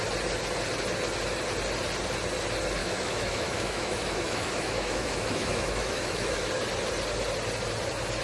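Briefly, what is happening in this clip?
Steady hum of running factory machinery, an even noise with a strong midrange band and a low hum under it, unchanging throughout.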